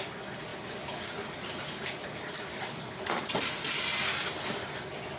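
Clatter of unpacking a styrofoam shipping cooler: scattered light clicks and knocks, a cluster of knocks a little after three seconds, then about a second of packing material crinkling.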